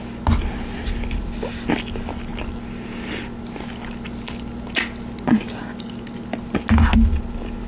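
Close-miked chewing of a mouthful of rice and tender meat: scattered wet mouth clicks and smacks over a faint steady hum, a little louder about six and a half seconds in.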